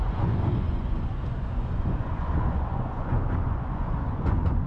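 Steady road traffic noise with a heavy low rumble, and a couple of short clicks about four and a half seconds in.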